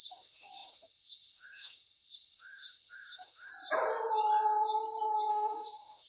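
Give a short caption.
Steady, pulsing drone of insects.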